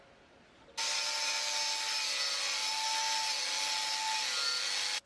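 Angle grinder cutting through a bent steel pipe: a loud, steady grinding hiss with a high whine. It starts about half a second in and stops abruptly shortly before the end.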